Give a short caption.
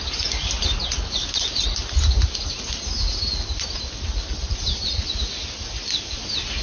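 Squirrel gnawing a nut held in its paws: faint, irregular crisp clicks and cracks of teeth on shell.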